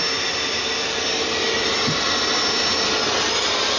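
Electric high-volume air pump running steadily, blowing air through a hose into an inflatable boat's chamber: a steady rushing noise with a hum and a high whistle, and a faint rising whine coming in near the end.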